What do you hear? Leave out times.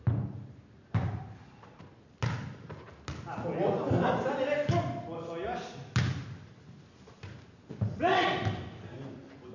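A football being kicked, headed and bouncing on a hard indoor floor in a football tennis rally.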